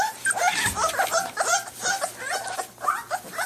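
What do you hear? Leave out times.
A litter of five-week-old American Bully puppies whimpering and yipping.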